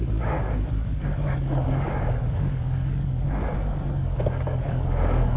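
Suzuki Bandit 1200S motorcycle's air/oil-cooled inline-four engine idling steadily at low revs.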